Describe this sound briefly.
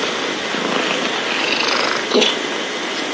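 A domestic cat on catnip purring steadily.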